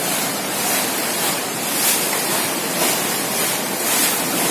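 Steady rushing and lapping of water around a small rowing boat as it moves along a canal, rising and falling slightly about once a second.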